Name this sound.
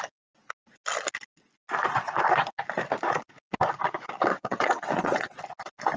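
plastic sleeve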